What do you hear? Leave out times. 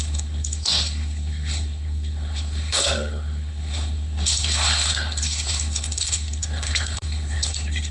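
Kitchen scissors snipping open the corner of a milk carton.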